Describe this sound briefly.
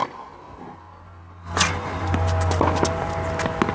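Tennis rally on a hard court.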